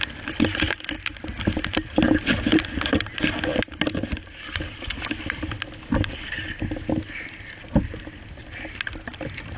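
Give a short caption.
Rough, choppy sea slapping and splashing against a Hobie Revolution 11 pedal kayak's hull, over a steady rush of water and wind. Many sharp, irregular taps of spray and water hit the camera housing throughout.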